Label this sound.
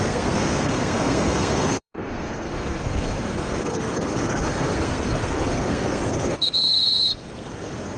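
river rapids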